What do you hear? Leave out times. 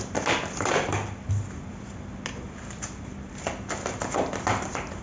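Oracle cards being drawn from a deck and laid down on a table.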